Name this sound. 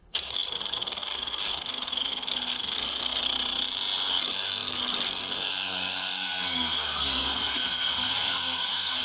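angle grinder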